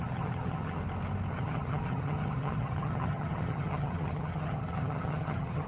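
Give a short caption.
Freshly rebuilt Ford 6.0L Power Stroke V8 turbo-diesel idling steadily on its first start after the rebuild, running with its intake tube open and no air filter fitted.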